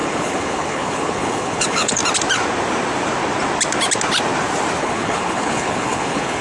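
Squeaker in a plush Heebie Jeebies dog toy squeaked in two quick runs of about five short squeaks each, around one and a half and three and a half seconds in.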